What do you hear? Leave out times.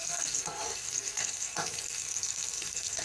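Chopped garlic and onion sizzling in hot oil in a wok, with a spatula scraping and clacking against the pan at uneven intervals as they are stirred.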